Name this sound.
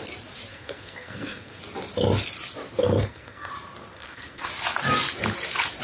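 pig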